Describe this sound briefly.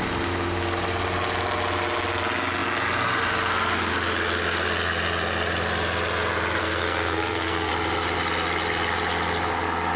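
Robinson R22 helicopter flying overhead: its piston engine and two-blade main rotor running steadily with a strong low drone, the higher tones sweeping slowly up and down as the helicopter moves.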